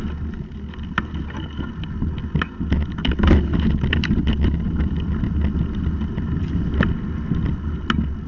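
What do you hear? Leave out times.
Mountain bike descending a rocky dirt trail: a steady low rumble of knobby tyres rolling over gravel, with frequent sharp rattles and knocks from the bike over rocks and roots.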